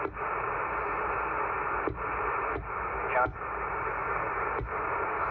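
Uniden Grant XL CB radio's speaker hissing with receiver static, broken by about five short clicks as the channel selector is stepped from channel to channel. A brief garbled voice comes through about halfway.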